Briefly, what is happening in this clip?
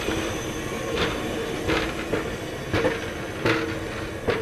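Stainless-steel passenger cars of VIA Rail's Canadian rolling past as the train pulls out.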